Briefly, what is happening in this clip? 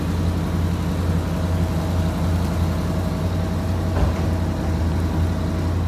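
Heavy diesel engine idling steadily, a low even drone.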